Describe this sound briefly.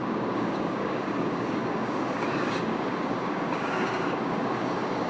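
Steady rushing background noise, like a running fan or cooler close to the microphone.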